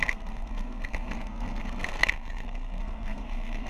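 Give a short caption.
Steady wind rush on the microphone and tyres on a rough gravel road, with frequent rattles and clicks from a mountain bike descending at speed.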